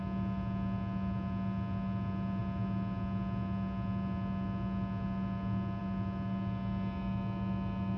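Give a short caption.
Rolls-Royce Tay 650-15 turbofan of a Fokker 100 heard from inside the cabin beside the rear-mounted engine: a steady, loud drone with a strong low hum and many steady whining tones above it.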